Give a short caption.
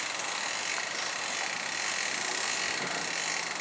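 Minivan running as it tows a boat trailer with a 20 ft boat up out of the water, under a steady hiss.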